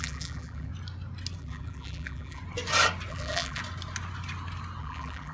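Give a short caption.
Metal clanks and taps as an old copper bed warmer is handled and its hinged lid opened.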